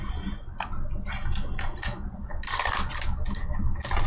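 Foil Pokémon booster pack wrapper crinkling and crackling as it is handled and torn open by hand, a run of sharp crackles, loudest about three seconds in and again near the end; the pack is hard to get into.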